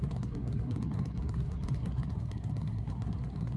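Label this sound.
motorcycle engine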